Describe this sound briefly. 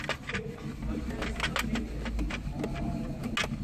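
Hard plastic dashboard parts clicking and knocking as a radio housing is handled and pushed into its seat.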